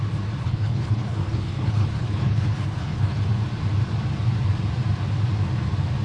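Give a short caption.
Kitchen range hood's extractor fan running with a steady low rumble over the stove during cooking.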